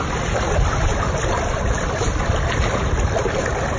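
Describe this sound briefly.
Steady rushing of running water.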